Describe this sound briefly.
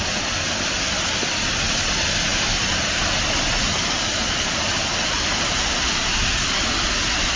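Rushing water of a river and waterfalls, a steady, even noise with a low rumble.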